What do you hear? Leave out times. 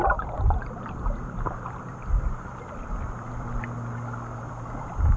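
Muffled underwater sound of river water moving around a submerged GoPro Session camera: uneven gurgling and sloshing surges with a few dull low knocks.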